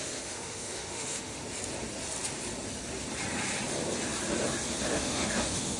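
Pressure-washer water jet hissing as it is sprayed against a tractor's diesel engine, blasting off built-up oil.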